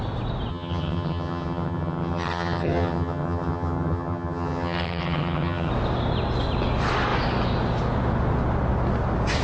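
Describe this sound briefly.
A person climbing out of a plywood aircraft fuselage: a few light knocks and brief rustling shuffles.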